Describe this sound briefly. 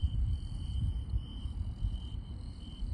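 Night chorus of crickets and other grass insects: one insect chirps steadily in an even pulse.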